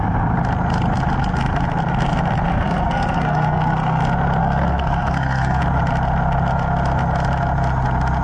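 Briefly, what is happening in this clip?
Motorcycle engine running steadily under way, mixed with road and wind noise.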